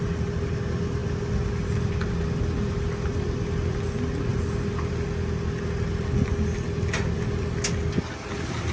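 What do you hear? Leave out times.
A car running with a steady low engine and road hum.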